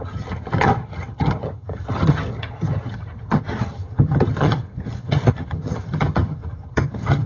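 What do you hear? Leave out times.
Irregular knocks, clicks and thuds of plastic interior trim panels and cables being handled and pushed into place in a car's rear hatch area.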